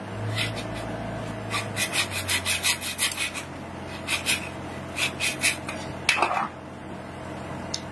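Metal hand tool scraping against the lead plates of a dismantled lead-acid battery in quick strokes, about five a second, in short runs, with one louder scrape a little past halfway, over a steady low hum.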